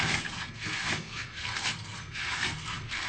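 Hands rubbing and scrubbing a batch of wet piñon nuts in a plastic colander, the nuts scraping and rattling against each other in quick repeated strokes, about two to three a second.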